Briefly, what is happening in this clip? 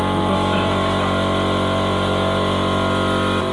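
Small electric air compressor running with a steady hum, feeding a tyre inflator.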